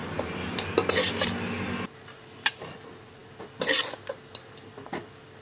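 Metal spatula scraping and clinking against an aluminium wok as stir-fried chicken is scooped out, in a few separate strokes. A low steady hum underneath cuts off a little over one and a half seconds in.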